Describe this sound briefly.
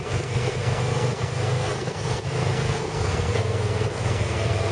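Motorcycle ridden at low town speed, heard from the rider's seat: its engine running steadily under wind and road noise, easing off briefly a couple of times.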